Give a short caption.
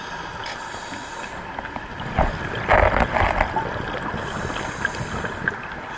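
Underwater ambience picked up by a submerged camera.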